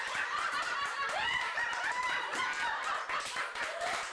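A group of people laughing and shrieking with high, gliding voices, no words, with hand clapping joining in from about halfway through.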